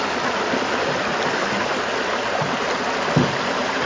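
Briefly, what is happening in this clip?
Water running in a stream, a steady rush with occasional short low gurgles or knocks.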